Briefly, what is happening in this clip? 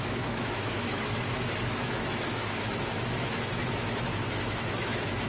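Tractor and trailed Pöttinger Mex VI forage harvester running under load, picking up and chopping grass for silage.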